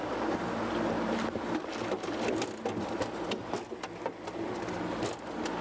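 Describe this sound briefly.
Boat's outboard motor running steadily under way with a rush of water.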